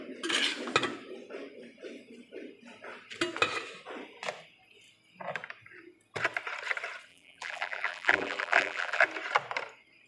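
A wire whisk stirring a thin milky sauce in a pan, clinking and scraping against the pan in irregular strokes that become quicker and more continuous in the last few seconds. A short loud bump near the end.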